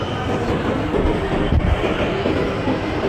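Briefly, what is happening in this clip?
Escalator running with a steady mechanical noise under the general background sound of a busy shopping mall.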